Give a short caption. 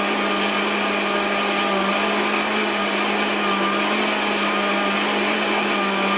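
Countertop electric blender puréeing peeled guava with water.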